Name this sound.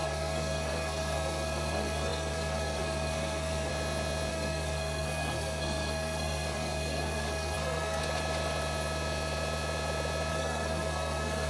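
hum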